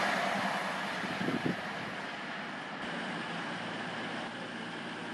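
The rushing noise of an express train passing at speed fades away in the first second or two. It leaves the steady hum of a CrossCountry Voyager diesel multiple unit's underfloor diesel engines running at the platform, with a brief double bump about one and a half seconds in.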